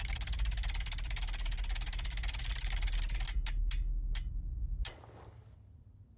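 A spinning zoetrope's mechanism ticking rapidly over a low hum, then slowing into a few clicks spaced ever wider apart, as the drum winds down, and stopping about four and a half seconds in.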